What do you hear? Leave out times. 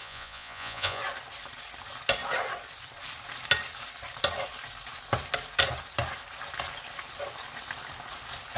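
Diced chicken breast sizzling in oil in a nonstick frying pan, with frequent knocks and scrapes of a plastic spatula against the pan as the pieces are stirred and turned.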